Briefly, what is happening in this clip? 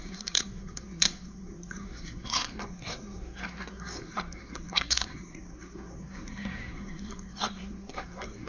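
Crunching bites and chewing of grilled softshell crab, the crisp shell and claws cracking in scattered clusters of sharp crunches, over a faint steady hum.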